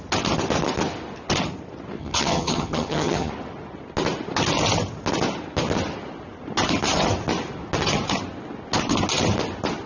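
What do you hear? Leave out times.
Fireworks shells firing from mortar racks at close range: rapid volleys of sharp bangs, close together like machine-gun fire.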